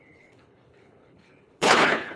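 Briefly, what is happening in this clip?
A short faint beep like a shot timer's start signal.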